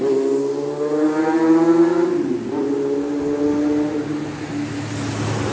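A motor vehicle engine running loudly as it accelerates along the street, its pitch dipping briefly about halfway through, as at a gear change, then holding steady and fading near the end.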